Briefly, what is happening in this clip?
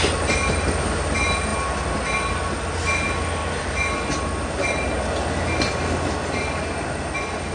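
An LIRR passenger train of C3 bi-level cars, hauled by a DE30AC diesel-electric locomotive, pulling out past the platform, with a steady low rumble and the clatter of steel wheels on the rails.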